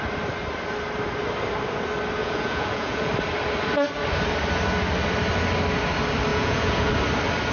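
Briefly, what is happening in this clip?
GB Railfreight Class 66 diesel locomotive running as it hauls a container freight train past, its engine drone carrying steady tones over a low rumble.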